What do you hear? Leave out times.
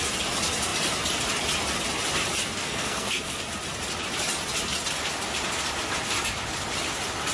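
Hailstorm: hailstones and rain pelting down steadily on a paved courtyard, a dense patter of countless small impacts.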